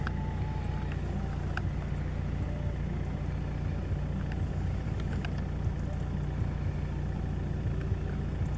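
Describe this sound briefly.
A steady low rumble, like an engine idling, unchanging throughout.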